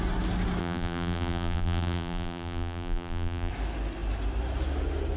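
Steady low rumble and hum of a car engine running at idle.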